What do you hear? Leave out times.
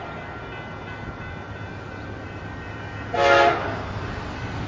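Amtrak P42DC diesel locomotive's Nathan K5LA five-chime air horn sounding a string of long and short blasts, the grade-crossing warning, as the train passes at speed.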